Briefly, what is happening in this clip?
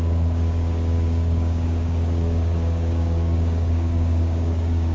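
Light single-engine floatplane's piston engine and propeller running steadily under climb power, heard from on board the aircraft as a deep, even hum that holds one pitch.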